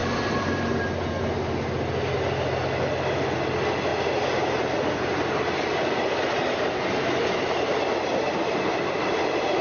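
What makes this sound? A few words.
train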